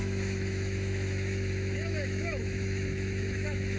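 A steady, unchanging engine drone with a constant low hum, and faint voices over it about halfway through.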